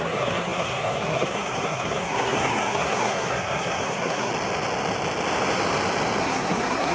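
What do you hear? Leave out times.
Propane torch on a camp propane cylinder, its flame hissing steadily as it chars the surface of oak.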